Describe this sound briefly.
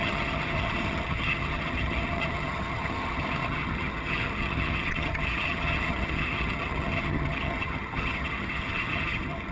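Steady wind and road noise from a camera riding on a moving vehicle in traffic.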